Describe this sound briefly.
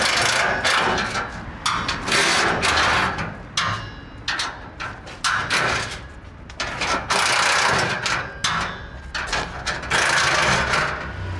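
Cordless drill-driver running in many short bursts, backing the screws out of a steel motorcycle shipping crate, with sharp metal knocks in between.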